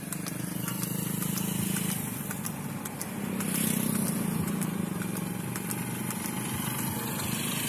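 Motorcycle engine running steadily at road speed, rising a little about halfway through, with wind noise on the microphone and scattered light clicks.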